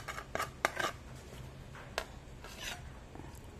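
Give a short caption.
Metal spoon scraping and clinking against a ceramic plate while scooping up rice, in three short runs of quick strokes with pauses between.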